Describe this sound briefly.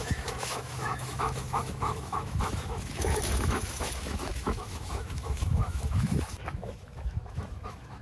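Giant Schnauzers play-fighting at close range, panting and scuffling against each other.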